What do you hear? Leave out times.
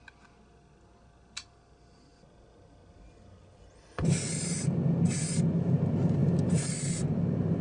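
A few small clicks of a tiny part being trimmed by hand.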